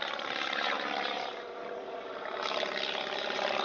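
Steady drone of a propeller aircraft's engine, swelling a little in the second half.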